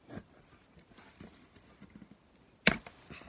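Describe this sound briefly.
Cardboard packaging being handled as a plastic model horse is worked free of its box insert: irregular rustles, taps and scrapes.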